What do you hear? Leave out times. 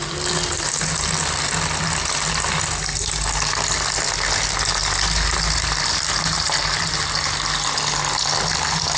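Water poured in a steady stream from a stainless steel jug into a plastic tub, splashing and bubbling onto a smartphone lying in the bottom.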